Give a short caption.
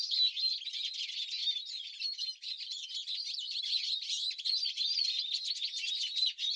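Eurasian siskin singing.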